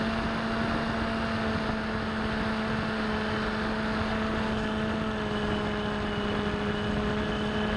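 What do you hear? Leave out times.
Bixler v1.1's electric pusher motor and propeller running steadily, a steady hum over a constant rush of wind, picked up by a keychain camera riding on the plane.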